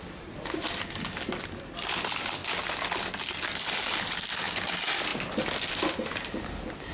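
Newspaper pages rustling and crinkling as they are handled, in irregular bursts from about half a second in, loudest through the middle and easing off near the end.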